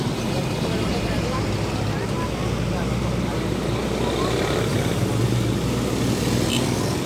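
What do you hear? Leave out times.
Busy street ambience: motorcycle and auto-rickshaw engines passing, occasional vehicle horn toots, and people chatting in the background.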